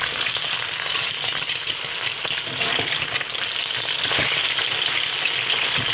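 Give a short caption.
Eggs frying in hot oil in a nonstick frying pan: a steady sizzle full of fine crackling, with a few sharper clicks as a spatula turns and presses them in the pan.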